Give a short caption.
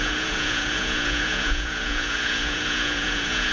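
2006 Suzuki RM-Z250's single-cylinder four-stroke engine running at speed, its pitch wavering up and down with small throttle changes, under a steady rush of wind noise.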